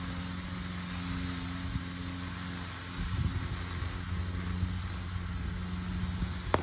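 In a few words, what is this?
cricket bat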